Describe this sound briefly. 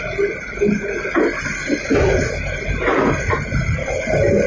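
Soil and rocks tipped from a Hitachi excavator's bucket land in a steel dump-truck bed: a run of irregular thuds and clatter.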